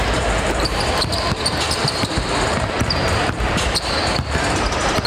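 Basketballs bouncing on a hardwood gym floor during warm-ups, a series of irregular thuds, over a steady murmur of the crowd in a large arena.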